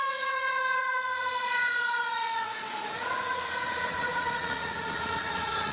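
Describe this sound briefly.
Fire engine siren passing.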